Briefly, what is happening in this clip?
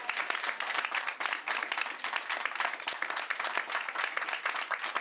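A roomful of people applauding, with many hands clapping densely and evenly.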